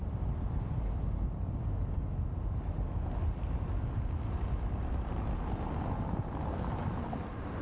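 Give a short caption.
Wind buffeting the microphone of a camera mounted on the outside of a moving car, over the low rumble of the car's tyres and road noise.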